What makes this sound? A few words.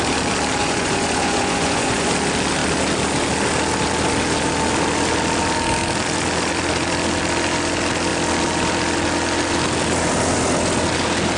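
go-kart engine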